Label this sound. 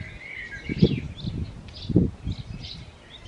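bird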